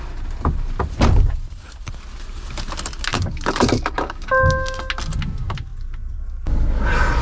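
Knocks and clicks of handling in a truck cab, then a short dashboard beep about four and a half seconds in. Near the end the Scania truck's diesel engine starts and runs at a steady idle.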